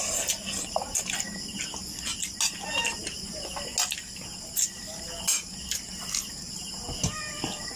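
Eating sounds: chewing, with many short sharp clicks of a spoon and fork against a plate, over a steady high chirring of insects such as crickets.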